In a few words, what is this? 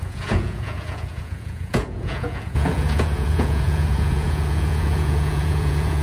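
bulldozer engine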